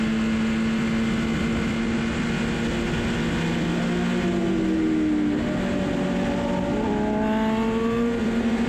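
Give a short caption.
Sport motorcycle engine running hard at a steady road speed.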